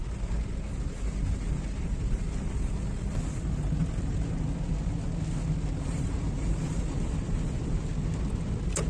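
Steady low rumble of a car driving on wet roads in the rain, heard from inside the cabin: engine and tyre noise with a hiss of spray, and a single sharp click about eight and a half seconds in.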